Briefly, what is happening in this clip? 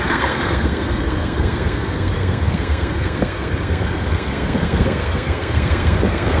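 Freight cars of a passing train rolling on steel wheels over the rails.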